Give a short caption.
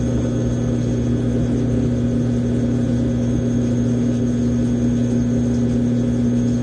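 Consul 13 kg top-load washing machine running mid-cycle with a steady low electric hum.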